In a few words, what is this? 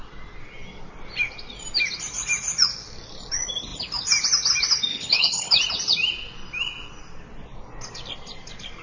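songbird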